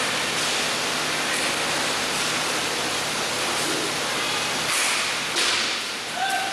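Indoor roller hockey rink during play: a steady rushing noise, with a couple of sharp knocks about four and a half seconds in and brief faint distant shouts.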